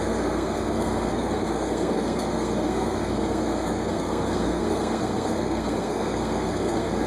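Reef aquarium equipment running: a steady hum from the pumps under a constant rush of circulating water.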